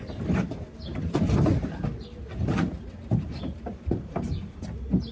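Irregular knocks and scuffs of two boxers' feet and gloves on a wooden deck during sparring, with a bird calling in the background.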